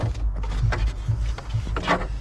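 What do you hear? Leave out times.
Irregular plastic clicks, knocks and rattles of a Ford F-250's instrument cluster and dash trim being worked loose and lifted out by hand, over a steady low rumble.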